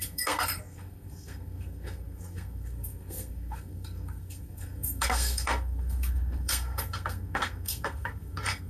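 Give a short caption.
Spoons and chopsticks clinking and tapping against soup pots and dishes during a meal, in scattered separate clicks.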